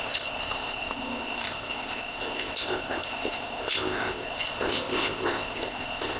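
Close-up eating sounds of loaded nachos: chewing with scattered small clicks and smacks, and a sharp bite into a tortilla chip about three and a half seconds in.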